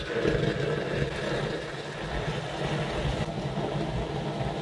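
Piranha solution (sulfuric acid and hydrogen peroxide) bubbling and fizzing violently as more hydrogen peroxide is poured in: a steady, crackling rush of gas from the foaming reaction as it breaks down the chicken into CO2.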